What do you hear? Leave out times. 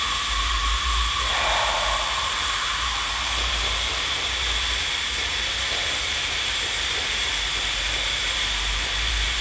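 Steady hiss of background room noise, with a low rumble underneath.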